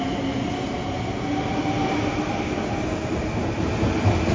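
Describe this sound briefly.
Long Island Rail Road electric train pulling out of the station. Its motors whine in several tones that rise steadily in pitch as it gathers speed, over the low rumble of the wheels on the rails.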